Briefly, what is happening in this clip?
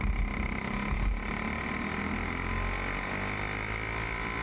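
Racing kart engine at race pace heard from the seat, its pitch climbing on the straights and falling off each time the driver lifts for a corner, several times.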